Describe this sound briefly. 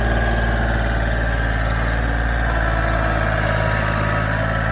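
John Deere 4300 compact tractor's three-cylinder diesel engine running steadily, heard first close up at the back of the tractor.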